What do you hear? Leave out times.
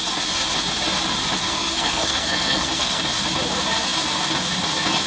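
Large band sawmill running, giving a steady, even hiss that stays at one level throughout.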